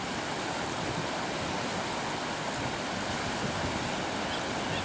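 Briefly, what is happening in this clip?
Small ocean waves breaking and washing through the shallows: a steady rush of surf with no pauses.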